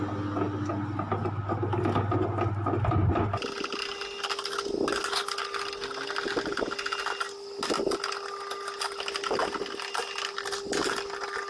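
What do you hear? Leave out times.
Screwdriver working the screws of a food processor's plastic base and the housing being handled and pried open: repeated small clicks, scrapes and knocks of plastic and metal.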